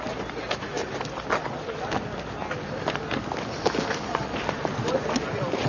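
Footsteps of a group walking on dry dirt, many irregular scuffs and steps, with indistinct voices talking in the background.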